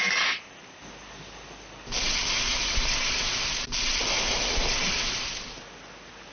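A short loud scrape as a metal grate is set onto a charcoal grill. Then, from about two seconds in, chicken sizzling on the grate over hot charcoal, with a momentary break near four seconds, fading out near six seconds.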